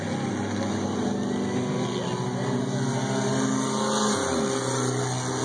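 Several race car engines running at once, with one engine note sliding down in pitch about four seconds in.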